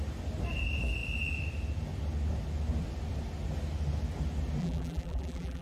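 Steady low rumble of a moving express train heard from inside a passenger coach, with a single high whine about half a second in that lasts about a second.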